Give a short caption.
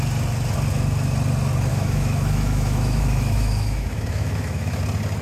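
Small gasoline engine of a track-guided antique car ride running with a steady low putter.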